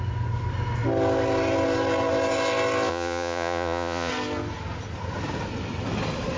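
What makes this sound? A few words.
freight train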